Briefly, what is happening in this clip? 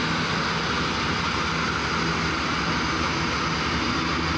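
Boeing 737-400's CFM56 turbofan engines running at taxi power: a steady jet roar with a high, thin whine on top that drifts slightly in pitch.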